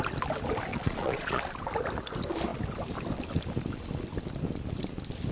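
Outdoor water ambience: water sloshing and splashing, with wind rumbling on the microphone.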